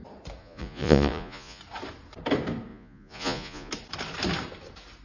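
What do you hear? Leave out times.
A few knocks and thumps from household handling.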